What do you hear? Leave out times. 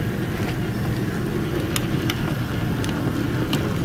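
Sn3 model steam locomotive running on the layout: a steady mechanical hum, with a few sharp clicks, likely its wheels over rail joints.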